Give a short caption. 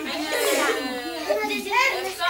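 Several voices talking over one another, children's voices among them, in a small room.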